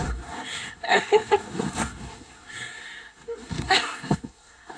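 A woman laughing hard, with a run of three quick 'ha's about a second in and another burst of laughter near four seconds.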